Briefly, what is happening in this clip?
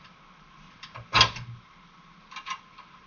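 Irregular metallic clicks and clinks of hand tools and hardware being worked on a Jeep's rear sway bar link mount as the new link's bolts are tightened.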